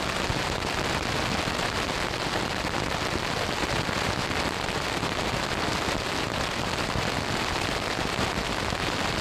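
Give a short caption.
Heavy rain falling steadily, a dense hiss of drops with no pitch.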